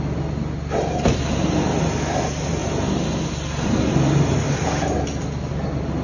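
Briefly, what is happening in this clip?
Hot-water extraction carpet-cleaning wand (Hydro-Force wand) running steady suction across wet carpet, with a low machine hum under a rushing hiss.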